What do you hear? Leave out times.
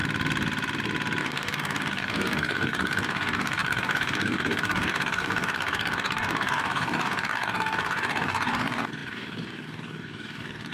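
Diesel engines of Kubota two-wheel walking tractors running steadily while they pull trailers loaded with rice sacks.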